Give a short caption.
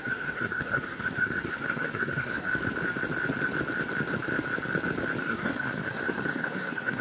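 Heavy rain falling steadily, a dense even hiss.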